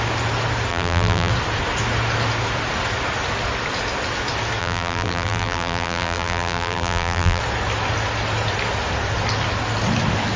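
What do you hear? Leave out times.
Steady rain with rolling thunder.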